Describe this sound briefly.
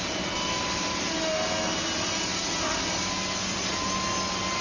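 High-speed router spindle on a robot arm trimming a moulded plastic part: steady, loud running with a whine whose pitch dips and shifts as the cutter loads in the plastic.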